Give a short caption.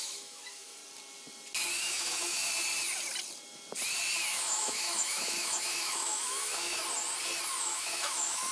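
Corded electric chainsaw cutting through a thick wooden slab along a curved line.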